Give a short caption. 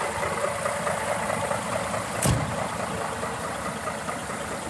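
Scania 470 truck's diesel engine idling steadily.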